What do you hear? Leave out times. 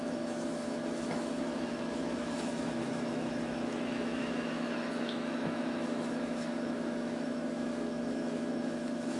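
Steady mechanical hum holding several constant tones, with a few faint clicks.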